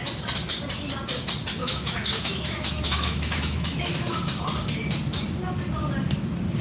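Rapid light clicking and tapping, several clicks a second for about five seconds, then one louder click near the end, from small hard objects being handled at a table during painting.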